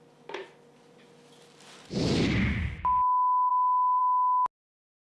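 A plate clinks once as it is set down on a wooden board. Then a loud burst of noise, then the steady single-pitch test tone that goes with broadcast colour bars, held for about a second and a half before it cuts off dead.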